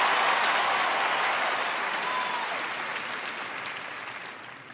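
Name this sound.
audience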